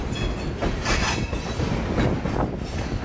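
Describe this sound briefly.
Refrigerated boxcars of a freight train rolling past at close range: a steady rumble of steel wheels on rail, with repeated clacks over the rail joints and brief high squeals from the wheels.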